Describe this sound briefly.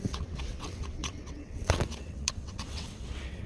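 Irregular plastic clicks from a button on a broken umbrella handle being pressed, over a low rumble of handling noise.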